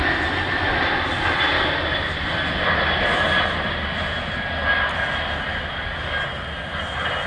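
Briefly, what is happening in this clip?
Jet engines of the Boeing 747 Shuttle Carrier Aircraft, with the space shuttle mounted on its back, passing overhead at low altitude.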